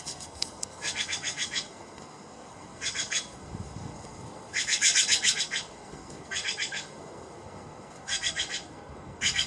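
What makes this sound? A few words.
jay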